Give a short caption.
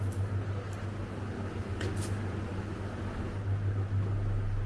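A steady low electrical hum from an appliance running.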